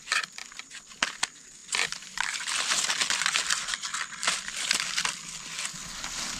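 Dry leaf litter crackling and rustling as gloved hands and a knife dig through it. A few separate crackles come first, then a denser run of crackling starts about one and a half seconds in.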